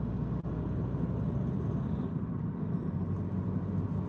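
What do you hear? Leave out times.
Car engine and tyre noise heard from inside the cabin while driving at a steady pace, a constant low rumble.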